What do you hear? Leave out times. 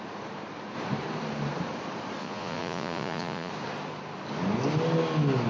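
City street traffic.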